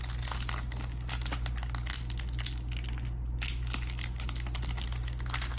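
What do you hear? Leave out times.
Foil trading-card pack wrapper crinkling and tearing as it is opened by hand.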